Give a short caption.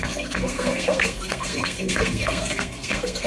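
Fingers rubbing a temporary tattoo off skin.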